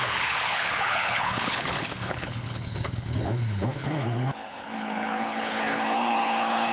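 Rally car engines at speed on a tarmac stage. A Peugeot 106 rally car revs hard, with a run of knocks and clatter as it goes off against a wooden barrier. After a sudden cut a little over halfway, another rally car approaches with a steady, slowly rising engine note.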